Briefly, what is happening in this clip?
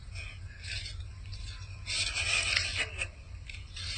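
A dog biting into and chewing a raw apple held in a hand: irregular crisp crunches.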